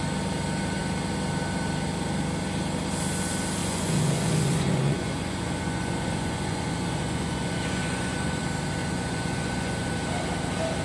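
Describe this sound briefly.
Small CNC wood lathe running: a steady motor hum with the tool cutting a spinning wooden spindle.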